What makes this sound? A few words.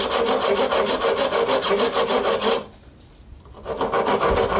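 handsaw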